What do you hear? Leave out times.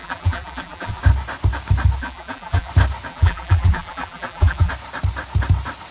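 Hands patting a fluffy Samoyed's body in a rhythm, giving a string of dull, muffled thumps, while the dog pants quickly throughout.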